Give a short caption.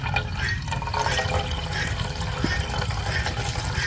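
Coconut milk poured through a bamboo strainer basket of grated coconut, trickling and splashing steadily into an aluminium pot.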